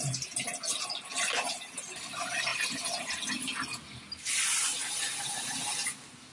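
Salt poured from a container onto chicken and spices in a steel bowl: a granular hiss that grows louder and steadier about four and a half seconds in, then stops about a second and a half later.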